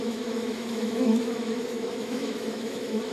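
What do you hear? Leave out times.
A honeybee colony buzzing in a steady, even hum around an opened wild nest, with brief louder swells now and then.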